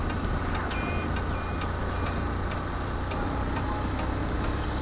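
Motorcycle riding at low road speed: steady wind rush and buffeting on the rider's microphone over the engine running. A few brief high chirps are heard about a second in and again a little later.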